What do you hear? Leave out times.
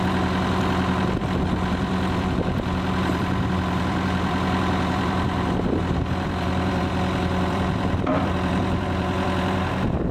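Komatsu PW110 wheeled excavator's diesel engine running steadily while the hydraulic boom, arm and bucket are worked.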